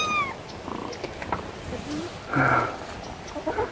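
A kitten meowing: one high, thin meow that falls away at its end near the start, then only faint sounds.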